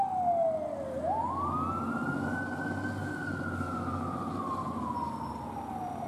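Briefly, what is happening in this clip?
Fire engine siren.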